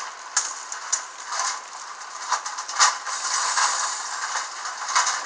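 Chicken pieces sizzling as they brown in a frying pan: a steady hiss with scattered sharp crackles and pops.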